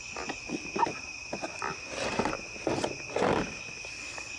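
Steady night chorus of insects, a continuous high trill, with scattered clicks and a louder brief scuffling noise about three and a half seconds in as a caught catfish is handled on a wooden dock.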